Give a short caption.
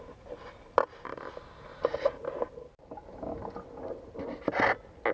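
Irregular rustling and scraping with scattered sharp clicks.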